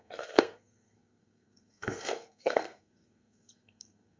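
Baseball cards being handled and shuffled: a few short scrapes and a click at the start, then two more scrapes about two seconds in.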